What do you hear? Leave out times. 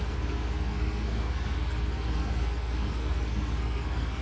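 Steady low background rumble at an even level.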